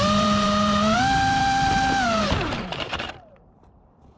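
Brushless motor spinning the sno-speeder's 6-inch three-bladed propeller in its cowl. It winds up sharply to a steady whine, steps up in pitch about a second in, then spools down and stops near three seconds in.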